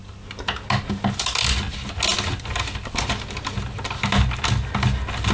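Irregular small clicks and taps of a Torx screwdriver working tiny screws out of the plastic housing of a Dyson V11 cordless vacuum, with plastic handling knocks.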